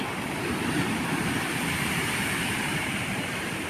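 Heavy surf breaking and surging onto a beach: a loud, steady rush of waves.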